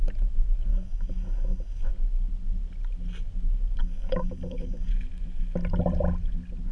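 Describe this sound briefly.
Muffled underwater ambience: a steady low rumble with scattered clicks and ticks.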